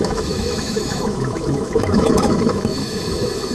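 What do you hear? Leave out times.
Scuba regulator breathing heard underwater.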